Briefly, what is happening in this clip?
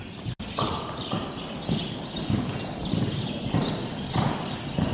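A horse trotting on soft arena footing.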